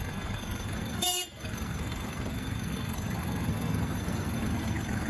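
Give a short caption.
Mazda Titan truck's WL four-cylinder diesel engine idling steadily.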